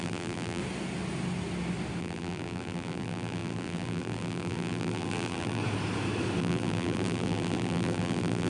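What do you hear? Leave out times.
Roadside traffic on a highway.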